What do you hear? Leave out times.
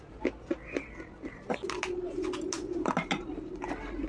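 Close-up chewing of a crunchy biscuit bowl, with many sharp, irregular crunches and mouth noises.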